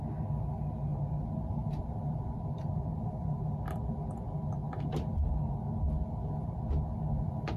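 Small clicks and a few soft thumps from handling a plastic medication syringe while squirting PVA glue into a hardcover book's spine, over a steady low hum of room noise. The loudest thump comes about halfway through.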